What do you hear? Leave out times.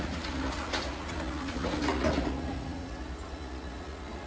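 Liebherr R940 Demolition excavator's engine running steadily.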